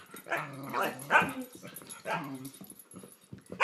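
Sighthound dogs barking in play while wrestling, about five short barks spread out, the loudest one near the end.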